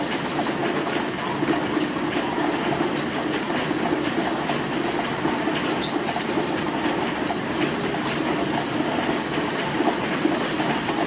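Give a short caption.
Steady rain outside a window: an even hiss that does not let up, with no thunderclap.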